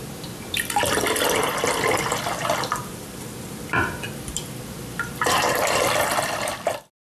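Herbal bath water scooped with a glass mug and poured back into a glass bowl, twice, with a sharp glass clink between the two pours. The sound cuts off to silence near the end.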